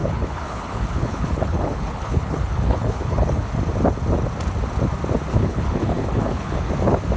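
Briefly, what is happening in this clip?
Wind buffeting the microphone.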